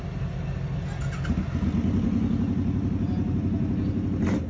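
Cruiser motorcycle engines idling. About one and a half seconds in, the engine note steps up and gets louder. A sharp click comes near the end.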